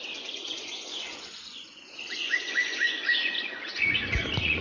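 Birds chirping in the background, one giving a run of about six quick repeated chirps a couple of seconds in. Near the end come light clicks and knocks of pebbles being set into a glass bowl.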